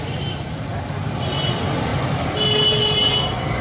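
Street traffic noise from passing motorcycles and scooters, with a thin high whine and a brief louder high-pitched squeal a little after the middle.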